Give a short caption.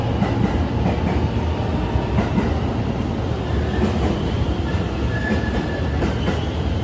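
JR West commuter electric train pulling out of the platform.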